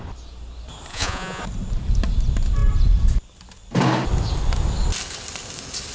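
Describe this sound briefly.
Short outdoor sound clips cut together.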